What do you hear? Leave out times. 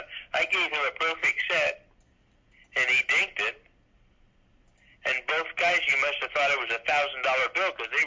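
A man talking in several stretches with short pauses between them, his voice thin and narrow like speech over a telephone line.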